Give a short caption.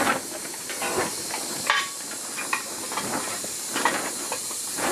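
Air-powered punch/flange tool working the edge of a sheet-steel repair panel: a steady hiss of compressed air with many sharp clicks and snaps as the jaws close on the metal.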